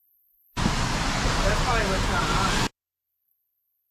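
Loud wind buffeting the camera microphone during a ride, with a voice faint underneath. It starts abruptly about a second in and cuts off suddenly two seconds later.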